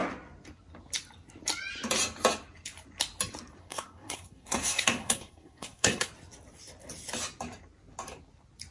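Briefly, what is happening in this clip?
Close-up eating sounds: chewing and mouth noises over momo dumplings, with a spoon and fork clicking against a metal plate and a small steel sauce bowl.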